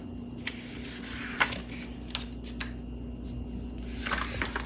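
A page of a hardcover picture book turned by hand: soft paper rustles and small clicks, with a brief swish about one and a half seconds in and a flurry of rustling near the end.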